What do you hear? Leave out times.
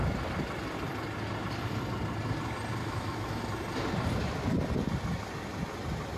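Dongfeng compactor garbage truck's diesel engine idling steadily.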